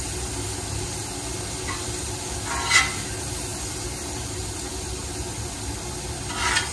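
Sliced steak, peppers and onions sizzling steadily on a Camp Chef gas griddle, with a metal spatula scraping across the griddle twice, about two and a half seconds in and again near the end.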